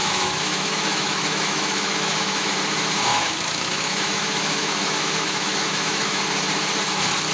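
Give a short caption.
Small petrol engine running a forage chopper as corn stalks are fed in. The engine note dips briefly under load several times and recovers.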